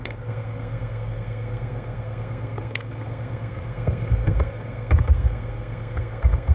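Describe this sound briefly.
Computer keyboard and mouse clicks over a steady low electrical hum: a few single sharp clicks.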